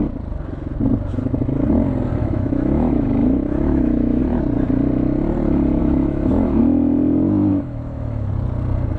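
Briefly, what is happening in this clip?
HJ250 motorcycle ridden off-road: the engine runs under load, its revs dropping and picking up again several times, with clattering and scraping over rough ground.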